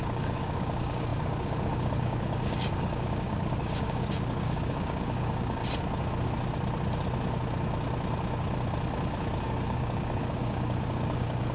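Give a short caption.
Detroit Diesel Series 60 engine of a 2001 MCI D4000 coach, heard from on board the bus, running steadily at an even level.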